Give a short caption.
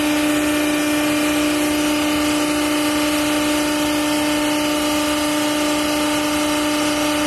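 TCM vertical hydraulic clothes baler's hydraulic pump and electric motor running with a steady mechanical hum.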